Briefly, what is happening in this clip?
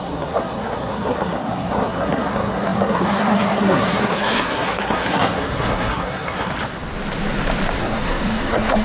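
BMW X3 SUV driving on a dirt and gravel track: a low engine hum under the crunch of tyres on loose gravel and stones, with scattered small pops of stones.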